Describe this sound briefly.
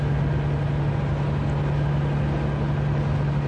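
Engine of a vehicle ferry running steadily under way.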